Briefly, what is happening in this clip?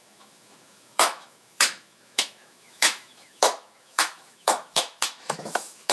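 One person clapping his hands.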